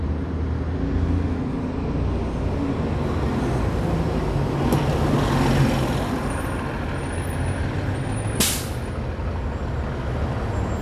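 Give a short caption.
City street traffic.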